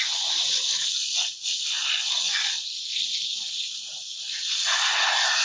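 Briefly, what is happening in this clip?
Garden hose spray nozzle jetting water onto plastic toy vehicles: a steady hiss of spray, its tone turning fuller at times as the jet hits the toys' bodies and the wet floor.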